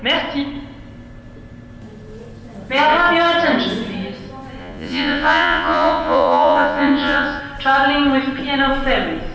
Calais departures
arrival and departure
18 May, 20:18